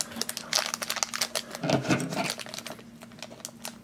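Crinkly plastic blind-bag wrapper being squeezed and handled, a quick run of small crackles.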